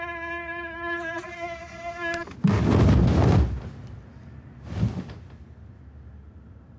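Mosquito whine, a steady buzzing tone, cuts off abruptly near the middle. Right after it comes a sudden, loud rustle of bedclothes lasting about a second, and a shorter rustle a couple of seconds later.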